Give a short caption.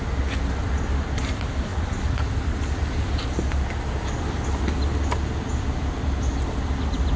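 Outdoor street ambience: a steady low rumble with scattered faint clicks and a few high chirps.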